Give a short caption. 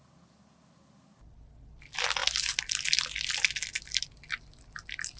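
Makeup being crushed and scraped with a tool: clusters of short, gritty crunching strokes.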